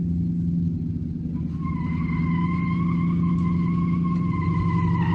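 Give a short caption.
Porsche Cayenne's engine running under load as it crawls up a steep sandstone ledge, a steady low rumble.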